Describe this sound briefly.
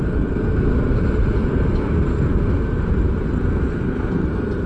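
Heavy road-paving machinery running steadily.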